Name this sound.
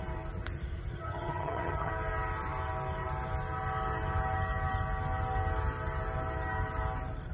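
train horn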